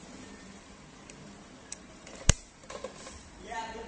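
A few short metallic clicks from a PCP air rifle's action being worked, with the loudest sharp snap about two and a half seconds in. This is typical of cocking the rifle and chambering the next pellet between shots.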